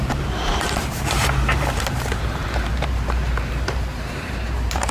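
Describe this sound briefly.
Close handling noise: scattered sharp clicks and rustling, over a low steady hum.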